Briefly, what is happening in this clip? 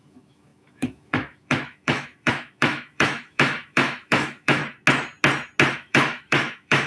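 Claw hammer tapping a tiny nail into a wooden model-airplane part to fasten on a wing.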